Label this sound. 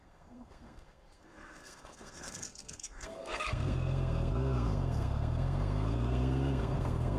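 motorcycle engine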